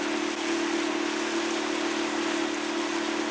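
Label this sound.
boat engine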